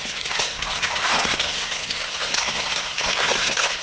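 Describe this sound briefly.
Water sloshing and trickling as a catch of live fish flaps and splashes inside a fishing net held in shallow water. The sound is steady but uneven, made of many small splashes.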